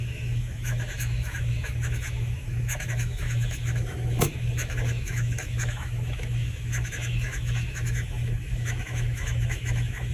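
Black felt-tip marker writing on planner paper: faint, quick scratchy strokes with a sharper tick about four seconds in, over a steady low hum.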